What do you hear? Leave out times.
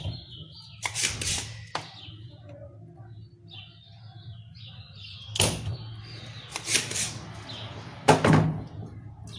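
Spring-loaded desoldering pump (solder sucker) being cocked and fired again and again to suck solder off a potentiometer's pins, a sharp snap each time the plunger releases, some snaps in quick pairs. A steady low hum runs underneath.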